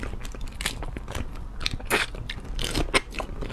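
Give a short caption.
Close-miked eating of crayfish: steady biting and chewing, with many sharp crunches and cracks of shell all the way through.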